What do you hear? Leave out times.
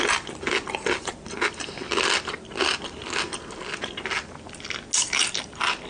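Close-up crunching and chewing of raw cucumber spears dipped in sauce: many sharp, irregular crunches as the cucumber is bitten and chewed.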